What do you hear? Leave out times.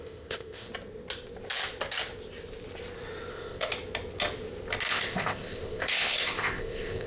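Torque wrench ratchet clicking in several short bursts as it tightens the band adjustment screw of a Ford C6 automatic transmission toward 120 inch-pounds.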